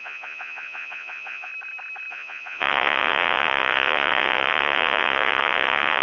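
Space-to-ground radio channel: faint static carrying two steady tones and a quick pulsing of about five beats a second, then, about two and a half seconds in, the channel opens suddenly into loud, steady static hiss.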